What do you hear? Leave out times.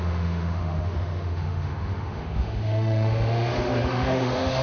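Racing cars towing caravans run laps of an oval track, their engines swelling and fading as they pass, several times over.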